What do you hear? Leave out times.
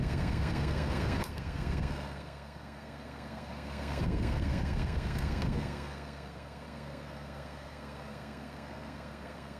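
Holmes Heat Director space heater's fan running with a steady low hum while the heater swivels side to side on its oscillating base.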